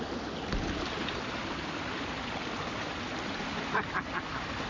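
Brook water rushing and spilling steadily through a beaver dam, with a few short taps about four seconds in.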